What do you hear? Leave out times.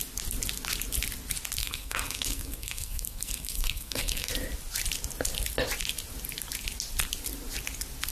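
Shaving foam being rubbed and spread by hand close to the microphone: a faint, dense, irregular crackling.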